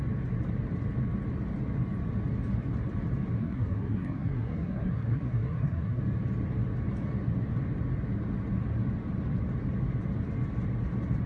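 Airbus A350 cabin noise on final approach: a steady low rumble of its Rolls-Royce Trent XWB engines and airflow, heard from inside the cabin, with a faint steady whine above it.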